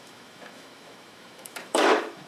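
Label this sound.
sewing machine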